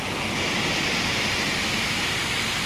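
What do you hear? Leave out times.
Slowed-down, sound-designed gunshot for high-speed footage of a .308 rifle firing through a suppressor.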